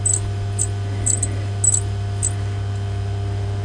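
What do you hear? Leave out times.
Repaired washing-machine commutator motor running slowly on the bench.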